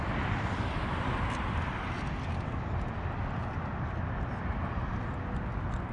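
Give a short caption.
Outdoor city ambience on a walk.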